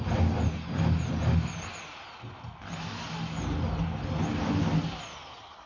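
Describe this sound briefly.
Electric hand drill boring through a metal bed-frame tube, a loud whine whose pitch rises and falls as the motor speed changes.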